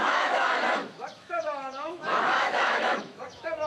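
Marching group of students chanting slogans in call-and-response: a lone leader shouts a line and the whole group shouts back in unison. The group's reply comes at the start and again about halfway, with the leader's call between and near the end.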